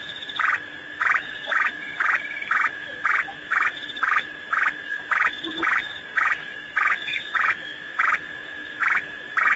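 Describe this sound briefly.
A chorus of frogs calling.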